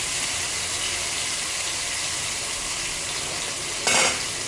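Marinated fish steaks sizzling steadily as they shallow-fry in a little oil in a non-stick pan, with a brief louder sound about four seconds in.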